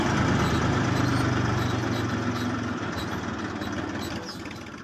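An engine idling with a steady low hum, fading out over the last couple of seconds.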